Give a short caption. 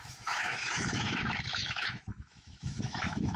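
Skis carving big GS turns on firm snow, heard from a skier following close behind.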